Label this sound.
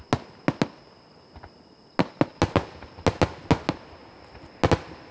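fireworks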